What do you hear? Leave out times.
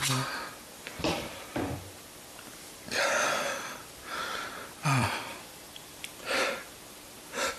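A man breathing hard through an open mouth: a run of sharp gasps and hissing exhales with a couple of short, falling groans, his reaction to the burn of extremely spicy Nuclear Buldak fire noodles.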